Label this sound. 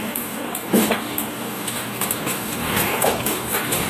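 clicks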